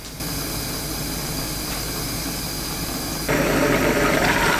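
Braising liquid of a mackerel and bracken stew boiling on high heat under a glass pan lid: a steady hiss that grows louder about three and a half seconds in.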